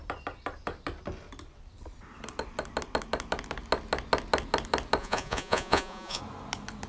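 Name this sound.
spoon stirring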